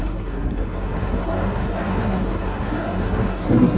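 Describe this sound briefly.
Thunderstorm.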